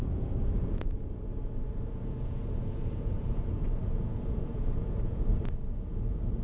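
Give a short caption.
Ford Mondeo ST220's 3.0 V6 running quietly under light load, heard from inside the cabin over a steady low rumble of road and tyre noise, its pitch drifting slowly down and up with speed.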